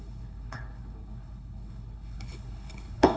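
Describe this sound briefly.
Ground cinnamon being added to a stainless steel bowl of flour.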